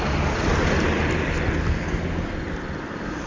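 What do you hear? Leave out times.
Riding a sport motorcycle.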